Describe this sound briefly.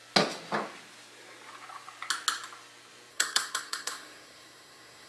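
PVC pipe fittings and a can of PVC cement being handled as the cement is applied.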